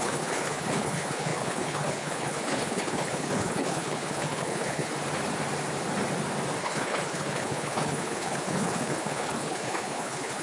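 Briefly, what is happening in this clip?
Steady, loud workshop machinery noise, an even rushing hiss with no distinct strokes standing out.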